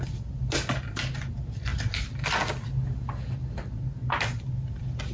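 Handling noise from a Blu-ray SteelBook case: a handful of light clicks and brief rustles, scattered irregularly, over a faint steady low hum.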